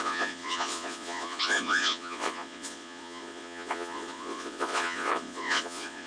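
Kitchen knife cutting raw turkey breast on a plastic cutting board, with a few sharp knocks of the blade on the board, the loudest about four and a half seconds in. Animal calls sound in the background, over a steady low hum.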